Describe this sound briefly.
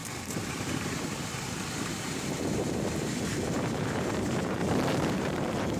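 Wind buffeting the phone's microphone outdoors, a loud, gusting rumble that rises and falls in strength.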